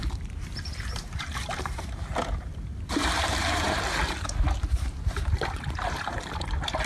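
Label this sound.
cooking fire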